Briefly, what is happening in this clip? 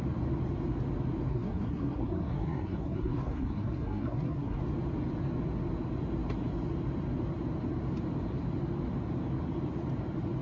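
Steady cabin noise of a Boeing 737-900ER in descent: an even, unchanging rumble of its CFM56-7B engines and the airflow, with a faint steady high tone above it.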